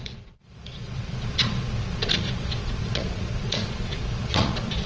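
Small screwdriver and wire ends being worked into a plastic screw-terminal strip: a handful of light, irregular clicks and ticks, the loudest near the end, over a low steady background. The sound briefly drops out about half a second in.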